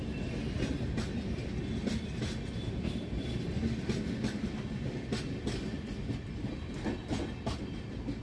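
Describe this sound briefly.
Passenger coaches of an express train rolling past, wheels clattering over rail joints with many sharp clicks.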